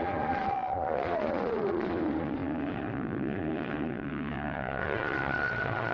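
Jet aircraft flying past. Its engine whine drops in pitch as it passes, about one and a half seconds in, over steady engine noise. A second, higher whine comes in near the end.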